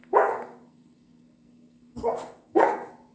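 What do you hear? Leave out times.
Australian shepherd barking in her sleep while dreaming: six short barks, each dropping in pitch.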